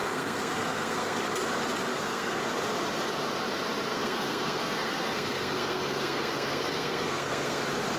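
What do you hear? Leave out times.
Steady drone of a city bus's diesel engine with tyre hiss on a wet road, heard from inside the cabin while cruising along the highway.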